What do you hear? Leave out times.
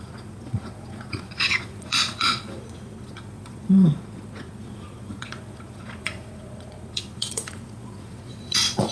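Metal spoon and fork clinking and scraping against a ceramic plate while scooping fried rice.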